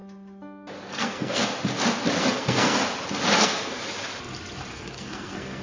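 Rushing water in washroom plumbing: it builds about a second in, surges for a few seconds with the loudest push near the middle, then eases to a steady hiss. A brief steady tone sounds during the first second.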